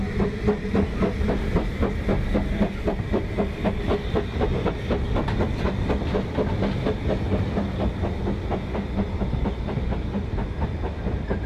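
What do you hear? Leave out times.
Penrhyn Quarry Hunslet steam locomotive Blanche pulling narrow-gauge coaches away.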